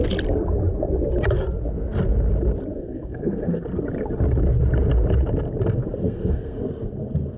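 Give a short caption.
Muffled water noise and low rumble heard through an underwater camera housing, with scattered knocks and bursts of bubbling.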